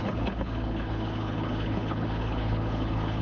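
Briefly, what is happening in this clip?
Kioti CX2510 compact tractor's diesel engine running at a steady speed.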